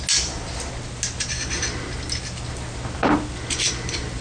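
Small hard parts of a side charging handle kit clicking and clinking as they are handled and separated. There are two sharp clicks at the start, a few faint ticks after a second, and a louder knock about three seconds in.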